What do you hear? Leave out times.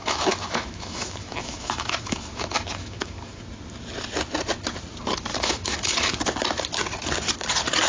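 Packaging crinkling and tearing as a new fuel gauge is unwrapped, with irregular sharp clicks and rustles of the wrapping being handled.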